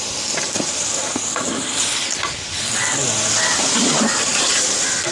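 Chicken pieces being stirred into simmering masala in a large aluminium pot with a long metal ladle: a steady sizzling hiss with a few sharp clinks of the ladle against the pot.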